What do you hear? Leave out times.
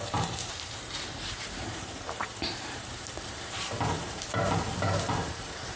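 Breadcrumbed scotch egg frying in hot oil in a pan, with a low sizzle. Several short knocks and clatters come through.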